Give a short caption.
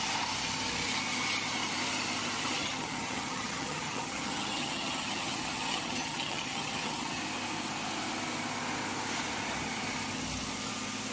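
Railway ballast tamping machine (sleeper packing machine) running, its engine giving a loud, steady drone.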